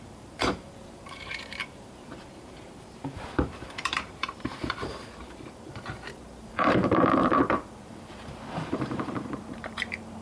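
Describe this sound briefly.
Scattered small metal clicks and knocks.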